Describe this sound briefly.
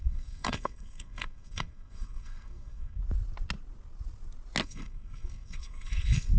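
Repeated sharp strikes of a metal hand tool, each with a short metallic ring. A few spaced blows come first.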